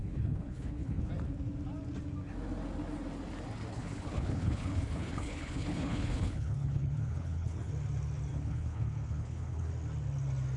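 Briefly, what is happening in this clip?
Car engines idling steadily amid crowd chatter.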